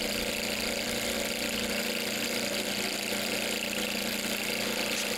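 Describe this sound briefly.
Walking-beam Stirling hot air engine running steadily on ball bearings, belt-driving a small generator made from a computer disk-drive motor: a steady mechanical hum.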